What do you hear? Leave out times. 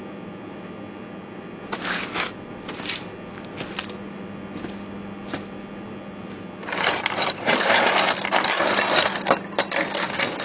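Metal tools clinking and scraping as they are handled on a workbench.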